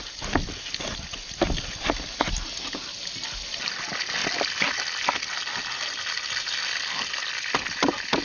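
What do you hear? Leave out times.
Food sizzling in a hot pan, with scattered clicks and scrapes of a utensil stirring it.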